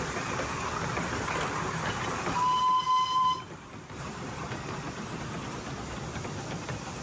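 A 10¼-inch gauge steam locomotive running slowly on the track, sounding its whistle once for about a second near the middle. Its running is quieter after the whistle.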